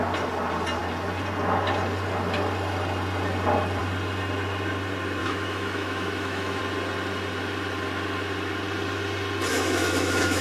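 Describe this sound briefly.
Diesel heavy equipment working at the far edge of the field.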